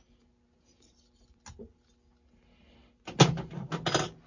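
Metal hand tools and small parts clinking and rattling on a workbench: a single click, then a burst of clatter about three seconds in.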